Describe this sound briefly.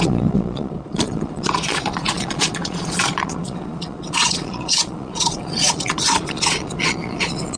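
Mouth-close crunching and chewing of ghost pepper potato chips, a string of irregular crisp crunches.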